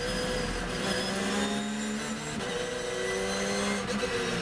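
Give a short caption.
Porsche 911 GT3 R race car's flat-six engine heard from inside the cockpit, accelerating hard with its pitch climbing through several quick upshifts.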